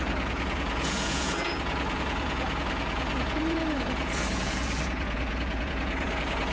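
Four-wheel-drive vehicle's engine idling steadily. A sharp knock comes about a second in, and short bursts of hiss come around one and four seconds in.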